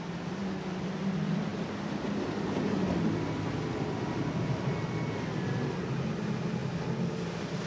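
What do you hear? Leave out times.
Outboard engines of Boston Whaler boats running at speed, a steady low drone under the rush of waves and splashing wake, with wind buffeting the microphone.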